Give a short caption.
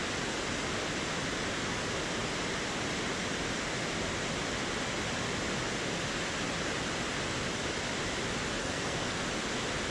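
Whitewater river rapids rushing over boulders: a steady, unbroken rush of water.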